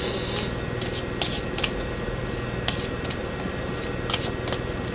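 Tarot cards being handled and shuffled: soft, irregular flicks and clicks over a steady low hum and hiss.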